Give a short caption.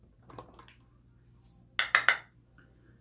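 A makeup brush and a small loose setting-powder jar clinking together as powder is picked up.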